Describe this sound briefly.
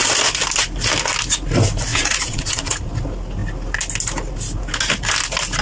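Plastic piping bag crinkling in fits and starts as it is handled and opened, with a few sharp knocks on the countertop.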